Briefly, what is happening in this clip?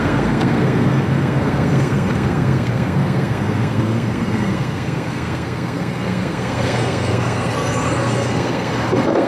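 Car road noise heard from inside the cabin: a steady low engine hum under tyre and road rush.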